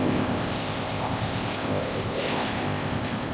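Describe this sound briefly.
Steady loud construction-site machinery noise, a constant rumble and hiss with a faint high whine that comes and goes.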